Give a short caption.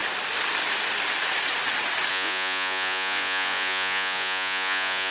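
Steady rushing water, an even splashing hiss that does not rise or fall.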